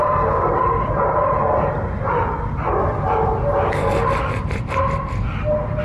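Dogs in a kennel barking, yipping and whining in repeated short calls, with a few sharp clicks about four to five seconds in.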